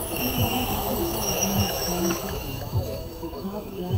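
Radio-controlled 1/8-scale short course trucks racing on a dirt track. Their motors make a steady high-pitched whine that fades after about halfway, with faint low voices underneath.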